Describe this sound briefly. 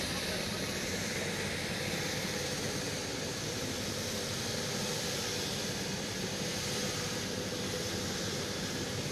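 Helicopter running on the ground, a steady engine and rotor noise.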